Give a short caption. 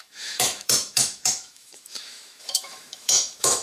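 Hammer blows on a steel tool held against a screw head, in quick groups of three to five, with some blows ringing briefly. They are striking loose the seized bedknife screws of a reel mower's cutting unit.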